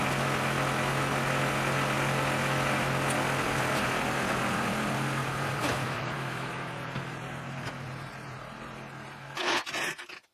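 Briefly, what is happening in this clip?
Tractor engine running steadily while it tows a pickup rolling on wheel dollies by a chain.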